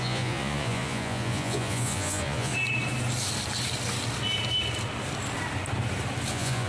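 Bubble wrap crinkling in short bursts as a wrapped speedometer assembly is handled and lifted from its cardboard box, over a steady low hum like nearby traffic or an engine.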